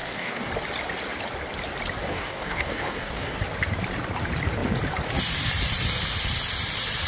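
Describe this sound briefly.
Chicken breasts sizzling in hot oil on cast-iron pans, a steady hiss that jumps in loudness several times, with a couple of sharp clicks.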